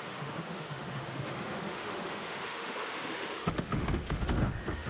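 Sea surf washing in and surging over the stone steps of a sea wall, a steady rushing wash. From about two-thirds of the way in, loud irregular low thumps on the microphone.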